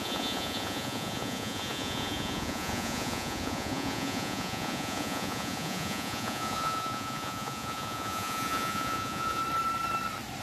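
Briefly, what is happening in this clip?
Traffic on a wet street: vehicle engines passing over a steady background noise.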